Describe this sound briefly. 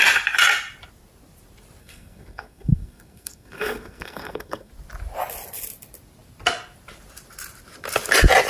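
Hands handling and opening small plastic slime containers.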